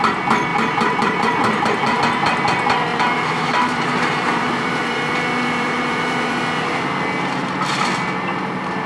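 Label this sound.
hydraulic hammer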